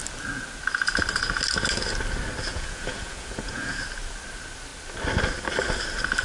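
Two spells of rapid, evenly spaced ticking, about a second in and again near the end, typical of an airsoft electric rifle firing short full-auto bursts, over a faint rustle of dry brush and grass.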